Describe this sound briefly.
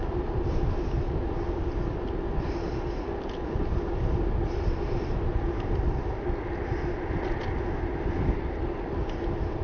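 Electric bike cruising steadily on asphalt: wind rumbling on the microphone over tyre noise, with a steady motor hum underneath.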